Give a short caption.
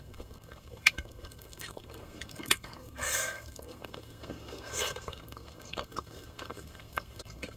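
Close-miked eating sounds.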